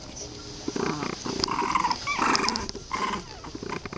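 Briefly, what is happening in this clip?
A litter of 23-day-old Boston Terrier puppies making many short, repeated little vocal sounds as they crawl and jostle over one another, with scuffling on the bedding.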